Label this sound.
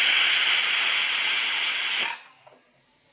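pressure cooker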